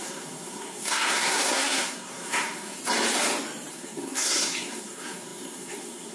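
A person blowing hard in three puffs of breath at a ping-pong ball floating in a cup of water. The first is a long blow about half a second in, the second is shorter and the loudest near the middle, and a brief puff follows soon after.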